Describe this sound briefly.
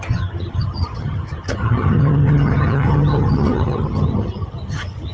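Small birds chirping over and over, short high chirps throughout.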